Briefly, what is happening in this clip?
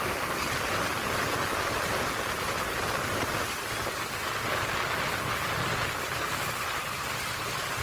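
Steady hiss of heavy rain and tyres on a wet road, with traffic running.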